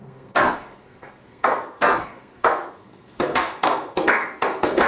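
A slow clap: hand claps, each echoing briefly, about a second apart at first, then speeding up to several claps a second near the end.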